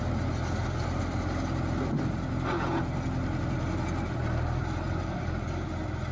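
Sanman 6000 tractor's diesel engine running steadily at low revs, with one sharp clack a little under two seconds in and a brief rattling burst just after.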